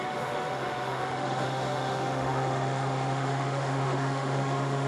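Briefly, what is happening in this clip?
Turbocharged Toyota Avanza's 2NR-VE four-cylinder engine heard from inside the cabin under load at highway speed, over steady road noise and a faint high whine.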